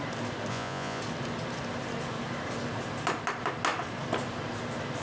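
Small metal hand tool set down on a tabletop among other tools: four sharp clicks in quick succession about three seconds in, then one fainter click, over a steady low hum.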